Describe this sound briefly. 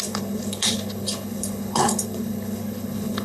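Wet handling of a hairtail fish being gutted over a stainless steel sink: a few sharp clicks and squelches.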